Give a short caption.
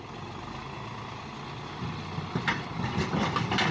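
New Holland farm tractor's diesel engine running under load as its bucket pushes and scrapes through rocks, with stones knocking and grinding against the steel bucket.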